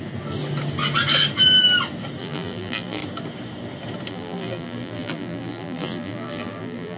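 A rooster crowing once, about half a second in, followed by a few scattered light clicks.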